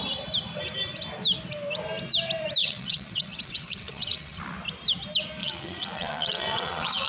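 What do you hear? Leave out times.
Young chicks peeping.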